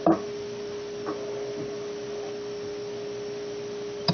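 A steady faint hum, one even tone, under the quiet handling of fly-tying work. There is a sharp click about a quarter second in, a faint tick a second later, and a small snip near the end as fine scissors trim the tying thread at the vise.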